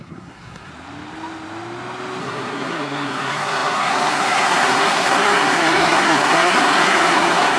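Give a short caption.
Lifted Jeep Cherokee XJ's engine revving hard under load as it climbs a steep dirt hill.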